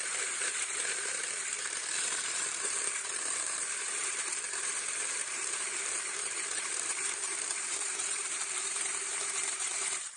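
Electric hand blender with a whisk attachment running steadily, whipping egg whites into a fluffy foam in a tall cup. It switches off shortly before the end.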